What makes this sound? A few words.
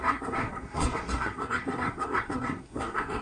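scratchcard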